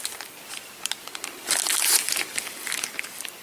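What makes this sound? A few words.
plastic bag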